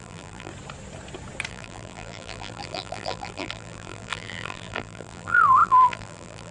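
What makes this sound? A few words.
whistle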